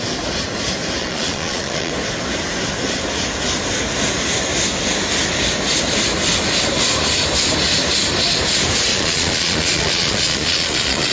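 Narrow-gauge steam locomotive working a passenger train, its exhaust chuffing in a quick even beat of about three to four chuffs a second over the rumble of the train, growing louder as it draws near.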